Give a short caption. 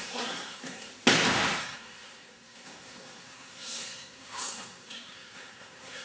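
A person thrown onto a tatami mat in aikido practice.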